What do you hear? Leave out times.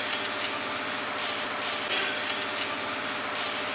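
Rough rubbing tool noise.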